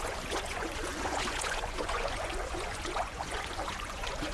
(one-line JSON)
{"title": "Maintenon, France - Guéreau river", "date": "2016-12-29 15:30:00", "description": "The Guéreau river flowing quietly during winter times.", "latitude": "48.59", "longitude": "1.58", "altitude": "99", "timezone": "GMT+1"}